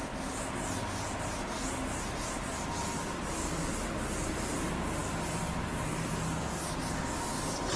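Writing strokes scratching on a board, a few quick strokes a second with a longer stroke near the end, over a steady background hum.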